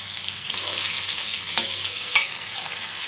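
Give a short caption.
Koi fish (climbing perch) sizzling steadily as they fry in hot oil in a pan.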